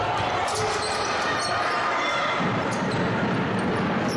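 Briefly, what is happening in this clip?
Live sound of a basketball game in a large gym: the ball bouncing on the wooden court in scattered knocks over a continuous din of players' and spectators' voices, echoing in the hall.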